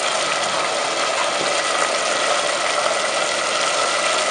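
Steady background hiss with a faint, even mechanical hum, unchanging throughout, with no distinct knocks or scrapes.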